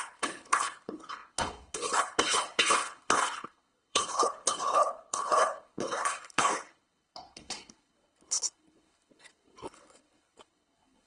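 Steel spoon scraping soaked rice out of a metal bowl, quick repeated strokes of metal against metal, about three a second. The scraping stops about six and a half seconds in, leaving only faint scattered clinks.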